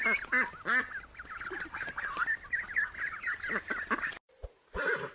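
A flock of white domestic geese calling over one another, many overlapping calls with a few louder honks about half a second in. The calling cuts off suddenly near the end, and a short separate sound follows.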